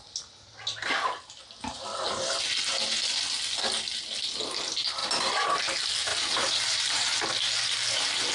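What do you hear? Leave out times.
Besan-battered cauliflower fritters deep-frying in mustard oil in a kadai.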